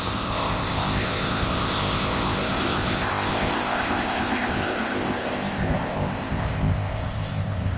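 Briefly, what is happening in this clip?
Kubota M6040SU tractor's diesel engine running steadily as it pulls a rotary tiller through a flooded rice paddy, with the churn of mud and water.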